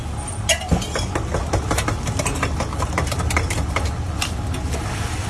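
Steel utensils clinking in a quick string of sharp metallic taps at a griddle stall, over a steady low rumble.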